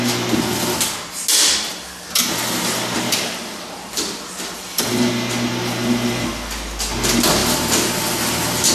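Fellowes paper shredder's motor running as printed paper is fed in, stopping about half a second in and starting again about halfway through when more paper goes in. A sharp click sounds just after the motor stops.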